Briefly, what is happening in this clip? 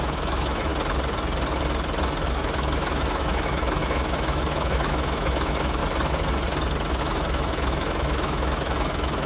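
Diesel local railcar with its engine running steadily: a constant drone with a deep, low rumble and no change in pace.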